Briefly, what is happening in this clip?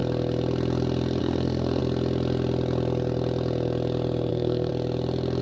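Ford Focus ST's turbocharged 2.0-litre four-cylinder engine on a cold start, heard from behind at the tailpipe.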